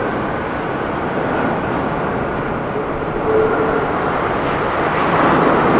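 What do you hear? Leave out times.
Airbus A380-800 jet engines during the landing touchdown and rollout: a loud, steady rush of jet noise that swells and fades several times.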